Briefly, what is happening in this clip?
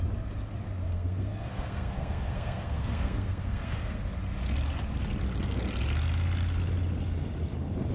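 Off-road race vehicle's engine running at speed: a loud, steady drone.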